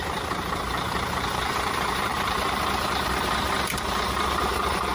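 Heavy diesel truck engine idling steadily, heard from beside the cab. One sharp click about four seconds in.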